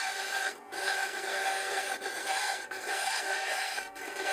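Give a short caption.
Stone cabochon ground against the spinning, water-fed disc of a lapidary flat-lap machine: a steady rasping scrape over the machine's running hum, broken by a few brief dips, as the stone is angled and rolled to round its edge.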